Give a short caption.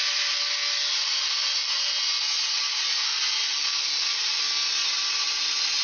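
DeWalt cordless angle grinder with a cut-off wheel slicing through black steel stovepipe.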